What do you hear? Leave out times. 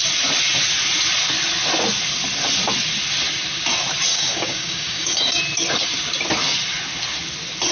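A banana-flower and prawn mixture sizzles in a kadai while a spatula stirs it, scraping and clicking against the pan.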